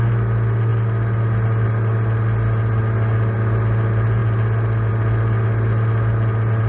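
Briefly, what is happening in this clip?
Small drone's electric motors and propellers humming, picked up by its onboard camera.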